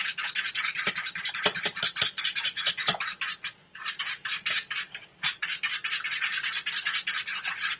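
Metal fork whisking beaten eggs and vegetable puree in a bowl: rapid scraping and clicking strokes against the bowl, with a short pause about four seconds in.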